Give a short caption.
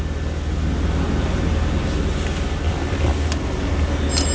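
Steady low rumble of an idling vehicle engine, heard from inside the cab.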